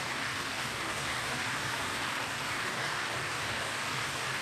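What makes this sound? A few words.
deep frying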